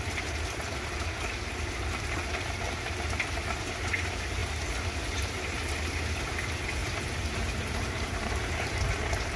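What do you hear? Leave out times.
Steady rain falling and dripping on leaves and the yard, full of tiny pattering ticks, over a low steady rumble.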